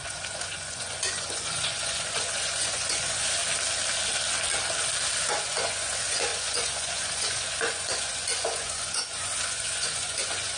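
Chopped onions sizzling as they fry in hot oil in a pressure cooker, stirred with a utensil that clicks and scrapes against the pot now and then.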